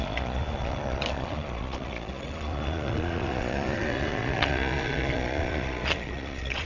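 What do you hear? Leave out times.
Outdoor town ambience.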